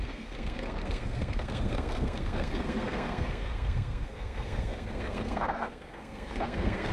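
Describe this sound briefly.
Wind buffeting the camera microphone on a fast mountain-bike descent, with the Pivot Switchblade's tyres running over dry, loose dirt and the bike rattling and knocking over bumps.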